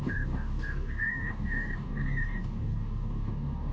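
A person whistling a short tune, a run of clear notes that stops about two and a half seconds in, over the steady low drone of the boat's motor running under way.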